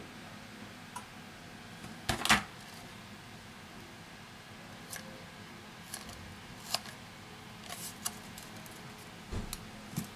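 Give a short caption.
A bent Huawei P8 Lite 2017 phone housing being flexed straight by hand: scattered small clicks and creaks.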